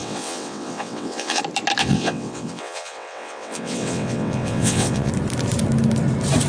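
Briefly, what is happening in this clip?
Dry leaves rustling and crackling as they are handled and begin to burn.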